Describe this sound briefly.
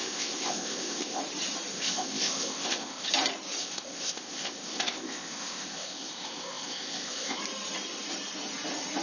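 Ghee sizzling steadily on a hot cast-iron dosa griddle while wet fingers pat and press soft rice-flour dough flat, giving many quick soft pats over the hiss.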